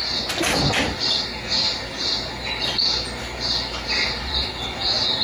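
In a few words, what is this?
television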